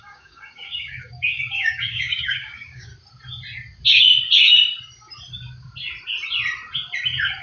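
Red-whiskered bulbul singing in short, bubbly warbled phrases, with its loudest notes about halfway through.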